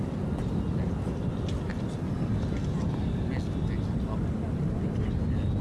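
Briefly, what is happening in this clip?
Steady low rumble of outdoor background noise, with faint distant voices.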